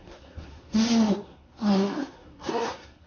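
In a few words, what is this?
human breathing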